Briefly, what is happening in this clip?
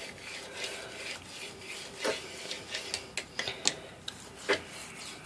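Dovo straight razor drawn back and forth with light pressure along the wet 8000-grit side of a whetstone: a faint scraping rub broken by short, sharp clicks at irregular intervals.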